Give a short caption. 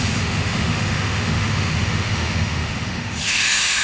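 Dried mint sizzling steadily in hot oil in a small stainless frying pan, stirred with a wooden spoon: the mint-oil topping for tripe soup being made.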